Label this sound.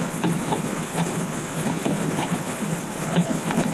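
scraping tool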